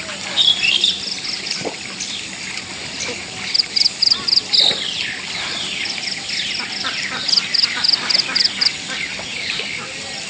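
Birds calling: runs of four to six short high notes, repeated again and again.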